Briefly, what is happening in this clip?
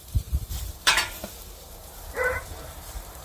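Pork souvlaki skewers sizzling faintly on a charcoal grill as fresh lemon juice is squeezed over them. A dog barks in the background.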